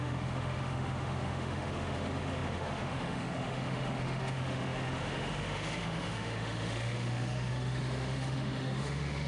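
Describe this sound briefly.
Caterpillar 3406 inline-six turbo diesel of a Freightliner semi tractor running, its pitch rising and settling several times as the truck pulls away.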